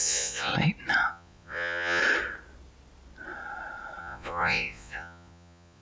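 A woman's voice whispering softly in several short breathy phrases, the words not made out, with a sharp click about half a second in.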